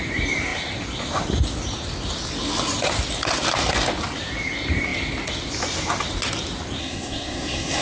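Sharp clicks and knocks, several in a quick cluster about two and a half to three and a half seconds in and single ones before and after, as a fish-trap line and the brush at the creek edge are handled. Faint birds and insects chirp steadily throughout.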